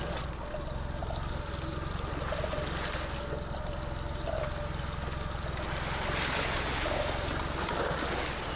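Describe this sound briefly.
Wind buffeting the microphone and water lapping against a small boat's hull as a steady low rumble, with a faint steady hum underneath.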